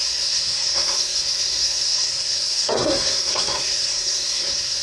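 Chicken frying in oil in a wok, a steady sizzle, with a short knock about three seconds in.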